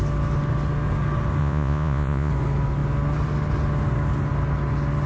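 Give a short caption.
A motor vehicle engine running at a steady speed, a continuous drone that holds unchanged.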